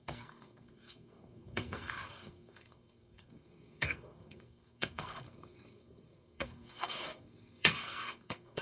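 A metal spoon stirring chicken pieces in a stainless steel pot of water, knocking and scraping against the pot's sides and bottom in irregular clinks, the loudest about four and seven and a half seconds in.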